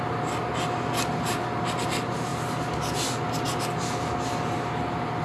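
Graphite pencil scratching on drawing paper in many short, quick strokes, over a steady faint background hum.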